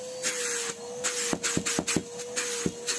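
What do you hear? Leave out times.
Numatic Henry cylinder vacuum cleaner running, its motor tone wavering slightly as the hose nozzle is worked over carpet, with frequent clicks and bursts of rushing air.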